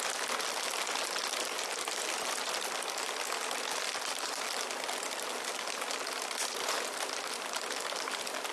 Sound effects > Objects / House appliances
scrunched plastic bag self-unfolding
A bunch of supermarket plastic bags nested into a larger plastic bag. First, these bags were scrunched to a very compact size, and then let were let expand on their own. The resulting sound remembers weak rain or a calm bonfire. Recorded with Zoom H2.
bag, bonfire, plastic, rain, unfolding